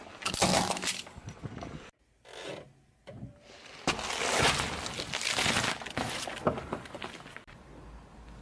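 Car tyre rolling over and crushing things on asphalt: first a hard plastic toy, then a row of fruit, with loud cracking and crunching in two long stretches separated by a short break a little over one and a half seconds in. The sound goes quieter near the end.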